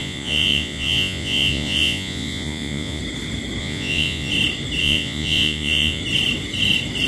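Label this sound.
cricket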